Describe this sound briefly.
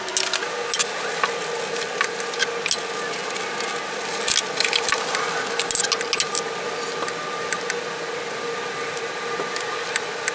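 Sandpaper rubbing briskly along the edges of small walnut blocks, chamfering them.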